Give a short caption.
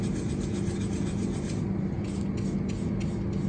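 A watercolor paintbrush rubbing and scrubbing, first in quick dense strokes.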